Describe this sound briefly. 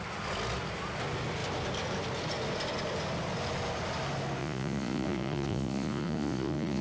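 Diesel engine of a Pro Stock pulling tractor running loudly.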